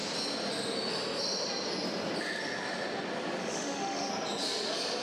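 Basketball shoes squeaking on the court in short high squeals, over a steady din of crowd and hall noise.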